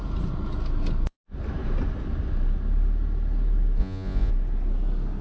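Car driving, heard from inside the cabin: a steady low rumble of engine and tyres on the road. The sound cuts out completely for a moment about a second in.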